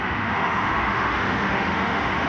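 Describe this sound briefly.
Road traffic passing close by: a steady rush of car engines and tyres on the road surface.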